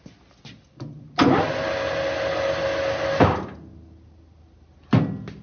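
Chester Cub 630 centre lathe started with a clunk about a second in, its motor and headstock gearing running with a steady hum for about two seconds, then stopped with another clunk and winding down. A single sharp knock follows near the end.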